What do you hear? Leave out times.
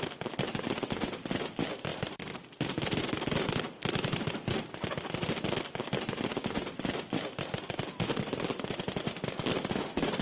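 Batteria alla bolognese: long chains of firecrackers hung on wires between poles going off in rapid succession, a dense barrage of cracks and bangs.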